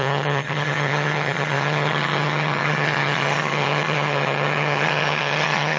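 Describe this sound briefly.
Super Stock diesel pulling tractor's engine revving at the sled.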